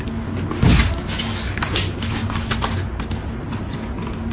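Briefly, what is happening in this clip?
A scattered run of light clicks and taps.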